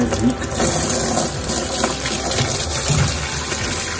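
Tap water running in a steady stream into a plastic bucket of water, splashing over hands held under the flow.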